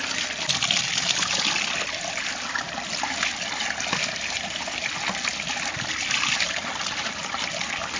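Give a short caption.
Running water pouring and splashing into a basin as gloved hands squeeze and wash tripe under the stream.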